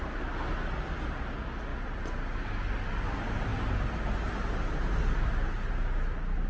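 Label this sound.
rumble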